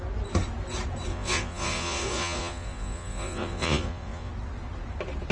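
Workshop handling noises: scattered clicks and knocks of tools and a board being moved, with a brief scraping about one and a half seconds in and one sharp, loud knock about three and a half seconds in.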